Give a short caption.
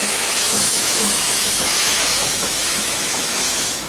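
Narrow-gauge steam locomotive letting off steam.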